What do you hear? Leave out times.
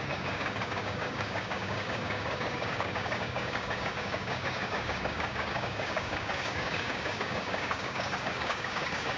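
A passenger train passing at speed.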